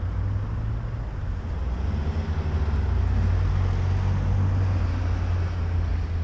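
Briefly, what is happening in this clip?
A car passing close by.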